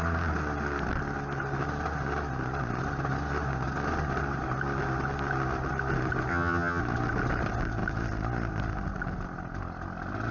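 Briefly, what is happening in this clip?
TM enduro motorcycle engine running under load as it is ridden over a rough dirt track, its revs rising and falling.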